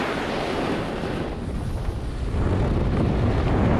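Wind rushing over a moving camera's microphone at speed, mixed with the hiss and scrape of snowboard edges on groomed snow. It eases slightly around the middle and builds again in the second half.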